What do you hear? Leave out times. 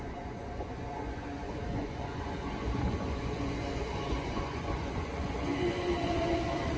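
Great Northern Class 387 electric multiple unit pulling away and running past at close range, its wheels and running gear rumbling on the track and growing louder as it passes.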